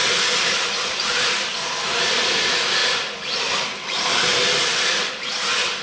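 Electric motor of an MST RC drift car whining as the throttle is opened and eased several times, with the hard drift tyres hissing as they slide across a tiled floor.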